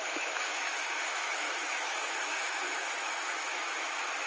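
Steady sizzling hiss of potatoes and onions frying in oil in an aluminium pressure cooker, with one short knock just after the start.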